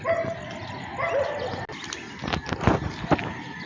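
A dog barking faintly a few times, with some light knocks in the second half.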